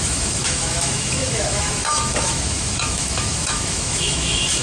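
Metal skimmer scraping and knocking against a steel karahi wok as cooked chicken is pushed out of it, with a few sharp clinks about two, three and three and a half seconds in. Under it runs a steady low rumble and hiss.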